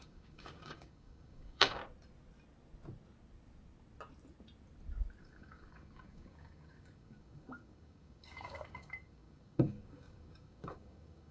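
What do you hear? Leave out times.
White rum poured from a glass bottle into a small glass jigger.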